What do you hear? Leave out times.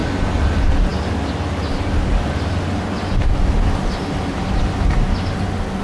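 Urban street ambience: a steady low hum of distant traffic, with small birds chirping now and then and a few low bumps.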